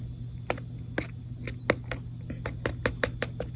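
Plastic fork stirring thick chili in a metal can, clicking and scraping against the can's side in short irregular ticks that come faster in the second half.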